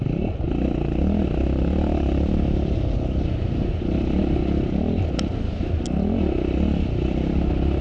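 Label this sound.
motorcycle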